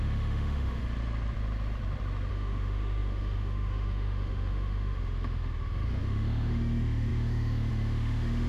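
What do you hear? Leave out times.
BMW R1200GS boxer-twin engine running at low road speed, heard from the rider's seat, its pitch shifting as the throttle opens and closes.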